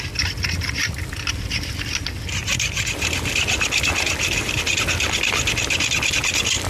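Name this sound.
utility knife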